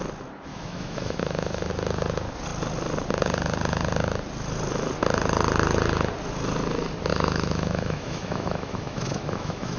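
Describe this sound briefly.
Domestic cat purring steadily and close up.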